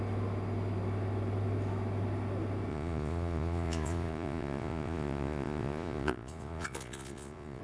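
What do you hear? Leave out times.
Souvenir-medal pressing machine running: a steady electric-motor hum as the chain-driven rollers press a coin into an elongated souvenir medal.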